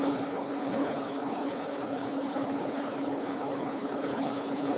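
Steady background hum and hiss with one constant low tone, unchanging throughout: mechanical room noise.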